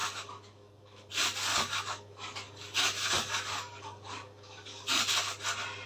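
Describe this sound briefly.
Kitchen knife slicing leeks finely on a wooden cutting board.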